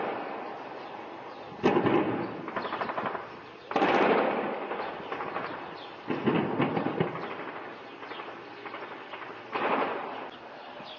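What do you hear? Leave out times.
Shelling.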